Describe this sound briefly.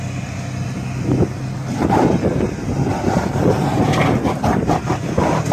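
Lifted Toyota Tacoma pickup's engine running under load while rock crawling. The revs swell and ease off again and again as it climbs over boulders.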